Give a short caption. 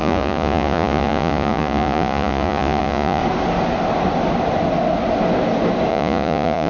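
Tobu 9050 series train accelerating away from a station.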